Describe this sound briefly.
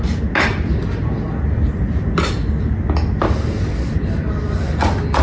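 Knife chopping on a cutting board. Scattered single knocks come first.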